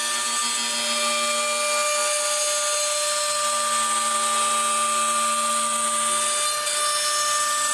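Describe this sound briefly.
Hitachi M12 router motor on a Zenbot 4896 CNC router, spinning at speed with a steady high whine while its bit cuts a circle through fibreboard.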